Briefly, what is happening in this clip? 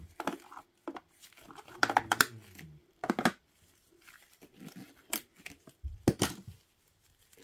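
Handling noises from the plastic back of a Magic Mixies talking mirror toy as a screwdriver works the battery-cover screw and the cover is handled: irregular clicks, scrapes and rustles.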